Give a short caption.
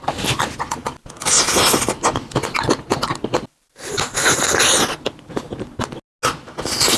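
Fruit-filled wax candies being bitten into and chewed, close to the microphone, in short irregular bursts broken by brief silences.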